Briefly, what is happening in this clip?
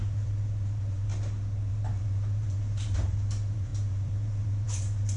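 Steady low hum with scattered metal clicks and clatter, tools being handled and rummaged through while searching for a pair of locking pliers.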